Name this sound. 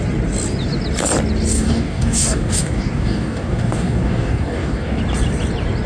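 outdoor ambience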